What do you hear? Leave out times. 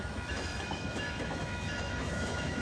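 VIA Rail passenger coaches rolling past on the rails with a steady, loud rumble and wheel clatter.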